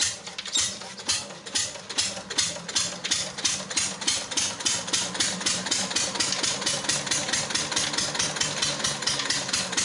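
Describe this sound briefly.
A 12 hp single-cylinder water-cooled diesel engine, hand-cranked, catches and picks up speed. Its exhaust beats start slow and quicken into fast, steady chugging.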